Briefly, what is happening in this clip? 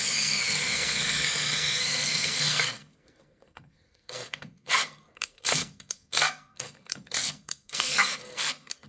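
Makita cordless drill boring through a sheet-metal panel with a larger bit, widening a pilot hole.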